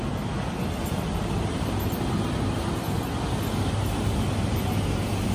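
Steady low rumble of city street traffic, with no single vehicle standing out.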